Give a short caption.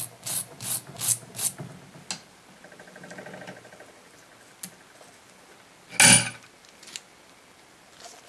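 Hand work on a small rusty metal part at a bench vise.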